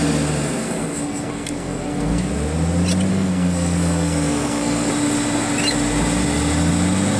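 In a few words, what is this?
loader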